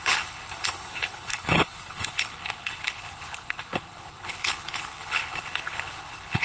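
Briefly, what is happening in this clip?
Hand pruning shears snipping small tea-bush branches: a series of sharp snips at irregular intervals.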